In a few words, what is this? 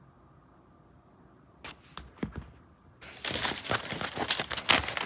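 tissue paper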